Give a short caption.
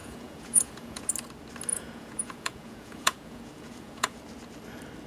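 Small Phillips screwdriver driving a tiny coupler screw into an HO model locomotive, giving light, irregular clicks and ticks as the tip turns and catches in the screw head.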